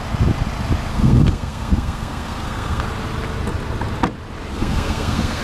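Outdoor background noise with wind on the microphone and handling noise, swelling briefly half a second in, and one sharp click a little past three and a half seconds in.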